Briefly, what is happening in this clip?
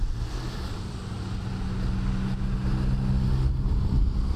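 Suzuki SFV650 Gladius's 645 cc V-twin running on the move, heard through a helmet microphone under heavy wind noise, with the hiss of tyres on a rain-soaked road.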